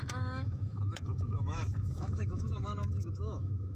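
Steady low rumble of a car's engine and road noise inside the moving car's cabin, under a person's voice.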